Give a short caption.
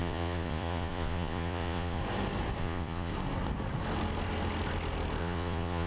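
Four-stroke racing kart engine heard from on board at race pace, its pitch rising through the straights and falling as it slows for corners, over and over.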